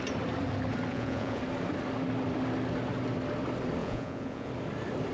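Boat motor running steadily at an even pitch as the boat cruises, with a hiss of water and wind over it.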